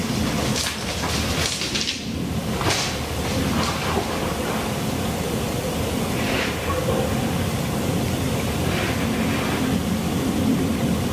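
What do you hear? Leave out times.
A black bear, hit by a bow shot and out of sight in the woods, giving its death moan.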